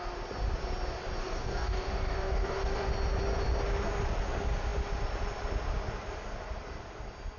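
Mercedes-Benz eActros battery-electric lorry driving past: tyre and road noise with a low rumble, and a steady electric-drive whine that rises slightly in pitch, loudest about halfway through, then fades. The sound cuts off suddenly near the end.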